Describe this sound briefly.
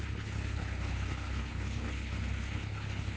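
Triumph Rocket 3 GT's 2,500 cc three-cylinder engine idling, loud and steady with an even pitch.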